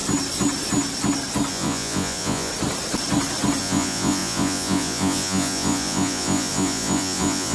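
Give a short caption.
Automatic hollow plug-pin production machine running with a continuous mechanical clatter.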